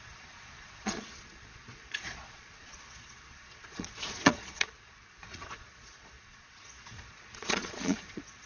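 A hoe scraping up soil and dry leaves and dumping them into a metal wheelbarrow: irregular scrapes and knocks, the sharpest about four seconds in.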